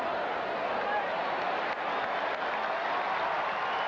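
Stadium crowd noise: a large football crowd cheering and clapping in a steady, even wash of sound.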